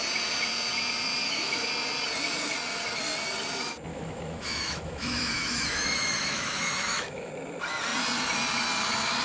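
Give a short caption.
Electric motors and plastic gearboxes of a Huina radio-controlled excavator whining as its arm and tracks move.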